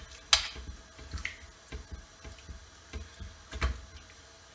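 A spoon stirring chicken pieces in sauce in a stainless steel sauté pan, with a few light, scattered clicks of the spoon against the pan.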